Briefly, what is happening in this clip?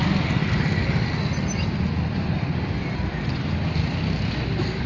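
Street and market ambience: motorbike and car engines running past, with people talking.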